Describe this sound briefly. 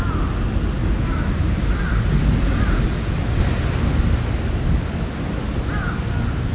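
Wind rumbling on the microphone, with short bird calls sounding at irregular intervals in the background.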